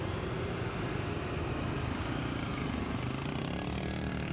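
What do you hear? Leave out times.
Motor vehicle running along a road.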